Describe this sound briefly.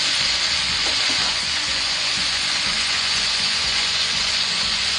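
Chicken pieces, potatoes and tomato masala sizzling steadily as they open-fry in a non-stick frying pan, stirred now and then with a wooden spatula.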